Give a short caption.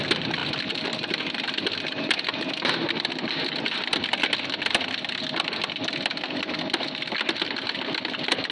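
Double-shaft shredder tearing up a plastic children's ride-on toy car: continuous crushing with many sharp plastic cracks and snaps, over a faint steady machine hum.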